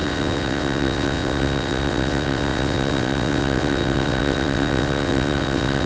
Sound effects > Other mechanisms, engines, machines
Vending Machines in Hotel
Droning buzz of vending machines in a hotel vending area. Recorded in Cleveland, Ohio.
buzz, hotel, machine, mechanical, motor, vending